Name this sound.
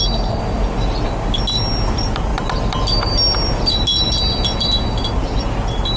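chimes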